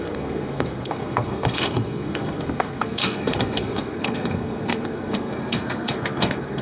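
Irregular small clicks and taps of bolt hardware as a flange bolt and fender washer are started by hand through the windshield's side bracket, with one louder click about three seconds in.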